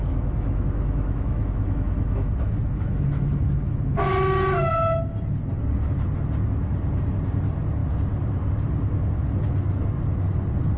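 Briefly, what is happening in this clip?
Diesel railcar running along the track with a steady rumble, with light clicks and rattles.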